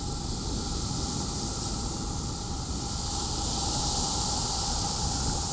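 Small ocean waves breaking and washing up a sandy, pebbly shore: a steady surf hiss over a low rumble, swelling slightly about three and a half seconds in.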